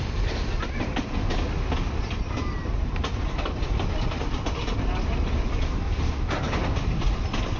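Moving train carriage: a steady low rumble with scattered clicks and rattles.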